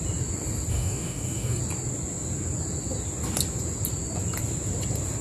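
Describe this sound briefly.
Insects trilling steadily on one high pitch, with a few sharp clicks scattered through.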